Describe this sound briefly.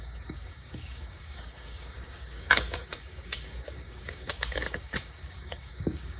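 Fine glitter shaken out of a small jar into a small cup: a faint, quick patter of tiny ticks.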